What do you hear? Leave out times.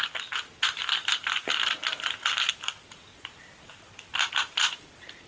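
Rubik's Cube being turned by hand, its plastic layers clicking.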